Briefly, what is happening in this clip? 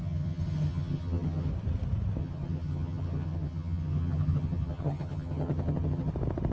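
Motorcycle riding along a rough, potholed road, heard from the moving bike, with wind rumbling on the microphone and other motorcycles running around it.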